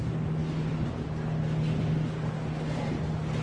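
A steady low mechanical hum, holding two even tones, over a faint rushing background.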